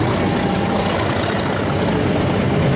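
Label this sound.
locomotive horn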